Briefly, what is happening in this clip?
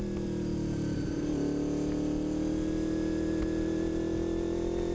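Motorcycle engine running under way.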